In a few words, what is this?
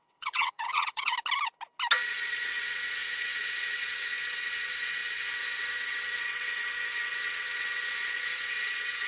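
lathe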